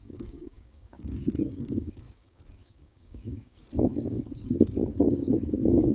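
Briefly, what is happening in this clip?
Pipit nestlings begging.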